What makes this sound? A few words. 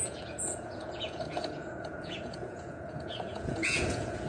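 birds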